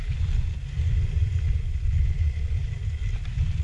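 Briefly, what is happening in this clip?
Steady wind rumble on the microphone of a camera riding a moving dog sled, with a faint hiss from the sled gliding over packed snow.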